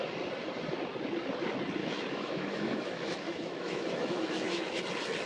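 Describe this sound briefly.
Several vintage unlimited hydroplanes racing at speed, their V-12 aircraft piston engines making a continuous loud drone.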